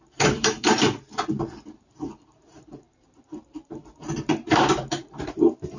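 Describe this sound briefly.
Clusters of short clicks and knocks from a small metal tie-down bracket being fitted and worked at the edge of a fiberglass hatch, coming in three or four bunches with quiet gaps between.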